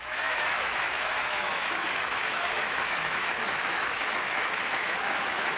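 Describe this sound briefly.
Studio audience applauding.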